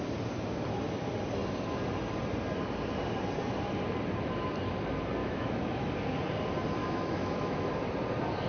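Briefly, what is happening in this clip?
Steady street ambience at a busy railway station, with crowd noise and passing voices and a train running on the station's tracks.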